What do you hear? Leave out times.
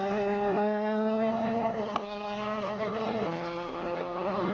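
Several Formula Two single-seater race cars with turbocharged four-cylinder engines accelerating past at racing speed. Engine pitch climbs through each gear and drops back at every upshift, with more than one car's engine heard at once.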